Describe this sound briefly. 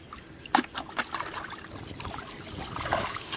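Shallow muddy water splashing and sloshing in irregular bursts as a bamboo box fish trap is worked loose and lifted out by hand, with wading steps through the water.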